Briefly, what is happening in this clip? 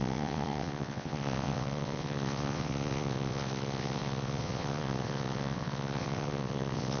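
Small off-road vehicle's engine running steadily as it is driven along a dirt trail.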